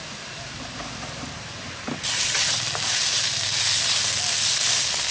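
Pieces of fish in spice paste frying in a pan and stirred with a wooden spatula. The sizzle is quiet at first, then jumps suddenly to a loud, steady sizzle a little over one and a half seconds in, with a few short scrapes of the spatula.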